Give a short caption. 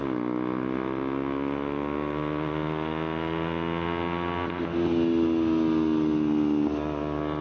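KTM Duke 125's single-cylinder engine through a loud aftermarket Akrapovic full-system exhaust, pulling hard through the gears.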